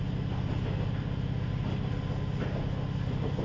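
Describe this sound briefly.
KiHa 40 series diesel railcar (KiHa 40-587) running, its diesel engine making a steady low drone with wheel-on-rail noise.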